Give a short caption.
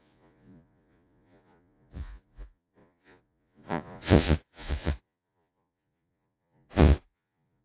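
Irregular scraping and rubbing as a steel patch is worked by hand into the old fuel filler hole in the cab's sheet metal.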